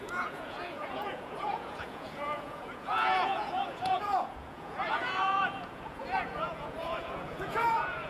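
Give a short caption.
Indistinct shouting from football players and spectators around the pitch, voices calling out in clusters over open-air background noise.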